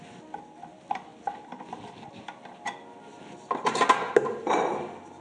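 Metal clinks and knocks from a stand mixer's stainless-steel bowl and dough hook being handled as the mixer is lowered. The clatter comes in scattered taps, with a louder cluster a little under four seconds in and a sharp knock near the end.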